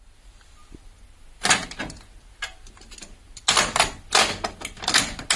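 A string of sharp clicks and clunks from a Sony CMT-SPZ90DB micro hi-fi system being handled, starting about one and a half seconds in and coming irregularly, several close together.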